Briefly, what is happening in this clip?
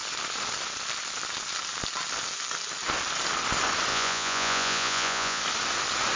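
Onions and green chillies frying in hot oil in a kadai, a steady sizzling hiss.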